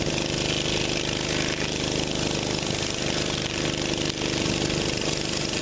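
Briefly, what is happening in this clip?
A pressure washer's gas engine runs steadily under a continuous hiss of high-pressure water from a Mi-T-M 20-inch surface cleaner, whose spinning spray bar scours the concrete.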